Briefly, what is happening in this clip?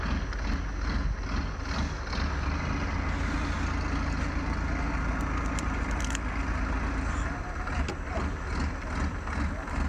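Low steady engine rumble throughout, with a few sharp cracks and crunches as a cooked lobster's shell is broken and bitten.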